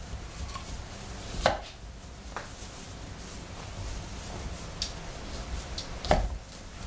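Cleaver-style knife cutting fruit on a wooden cutting board: two sharp knocks of the blade striking the board, about one and a half seconds in and near the end, with fainter cuts between.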